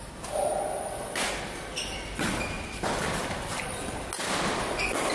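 Badminton rally: rackets striking the shuttlecock, five sharp hits roughly a second apart, with short high squeaks in between.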